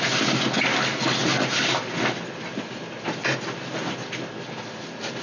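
Handling noise from rummaging among hard objects: irregular rustling and light clattering for about two seconds, then one sharp click.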